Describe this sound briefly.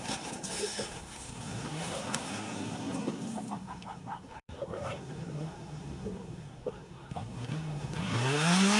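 1990 Ford Escort Pony's four-cylinder engine revving as the car pulls away and drives past.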